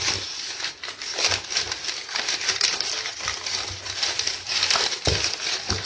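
Crumpled newspaper packing rustling and crinkling continuously as a hand rummages through it in a cardboard box, with a few dull bumps near the start and about five seconds in.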